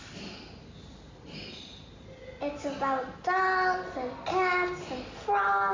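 A young child singing a short run of long held notes in the second half, after a quiet first half.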